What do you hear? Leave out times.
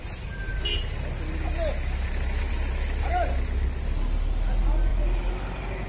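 Street traffic noise: vehicle and motorcycle engines passing with occasional horn toots, mixed with people's voices.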